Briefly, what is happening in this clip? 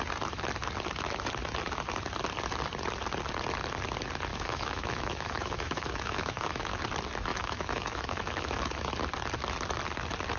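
Light rain falling steadily, a dense patter of many small drop ticks on surfaces.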